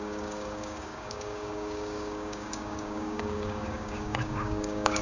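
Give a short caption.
Light training aircraft's propeller engine droning overhead, a steady hum that grows louder, with a few small clicks from handling a plastic tub and spoon.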